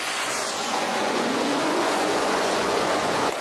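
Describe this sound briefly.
Aircraft passing close by the carrier.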